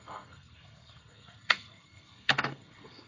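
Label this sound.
chicken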